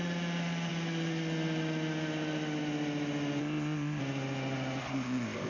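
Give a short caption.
Radio-controlled scale model helicopter running on the ground after landing: a steady pitched motor-and-rotor whine.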